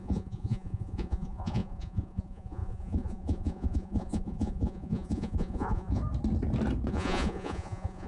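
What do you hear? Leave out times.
Light, irregular taps and clicks on a glass pane.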